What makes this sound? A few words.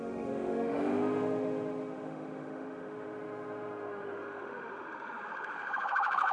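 police siren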